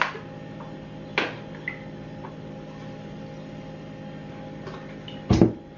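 Kitchen handling sounds at the stove: a few sharp clicks of a plastic seasoning jar and packet being handled, then a heavier knock near the end as something is set down on the stovetop, over a steady appliance hum.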